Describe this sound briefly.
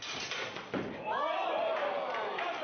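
Steel longswords striking in a quick exchange.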